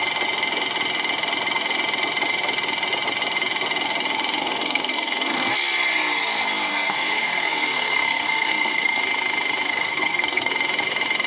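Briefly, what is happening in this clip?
1975 Bultaco Sherpa T 350's single-cylinder two-stroke engine running steadily.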